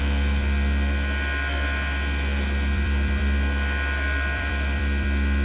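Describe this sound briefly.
CNC oscillating knife (a 400 W electric oscillating tool) cutting 50 mm closed-cell EVA foam.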